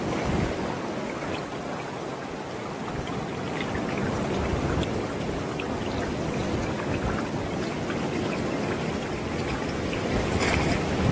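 Gentle lapping of shallow water with scattered small drips and ticks, a little louder near the end.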